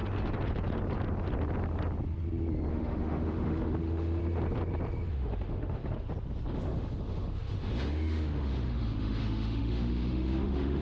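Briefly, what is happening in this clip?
Motorcycle engine running under way, with wind buffeting the microphone.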